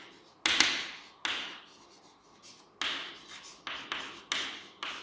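Chalk writing on a blackboard: about eight sharp taps as the chalk meets the board, each trailing into a short scratchy stroke, with a brief pause about one and a half seconds in.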